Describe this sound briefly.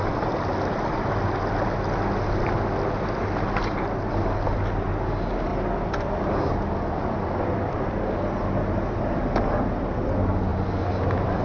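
Steady rush of a shallow river running over rocks, with a low hum that fades in and out.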